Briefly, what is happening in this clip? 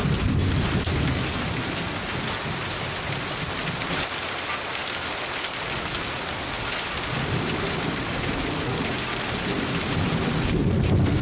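Thunderstorm: steady rain falling.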